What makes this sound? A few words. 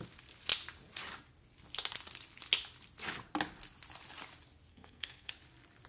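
slime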